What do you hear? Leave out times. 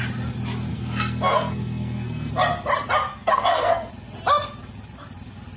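A dog barking again and again in short barks, over the low steady run of an owner-type jeep's Toyota 4K four-cylinder engine as the jeep moves slowly forward.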